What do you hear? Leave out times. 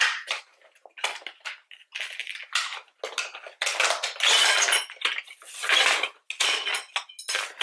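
A small cardboard box and its packaging being opened and handled: irregular crinkling and rustling with small clinks of hard items inside, in quick uneven bursts.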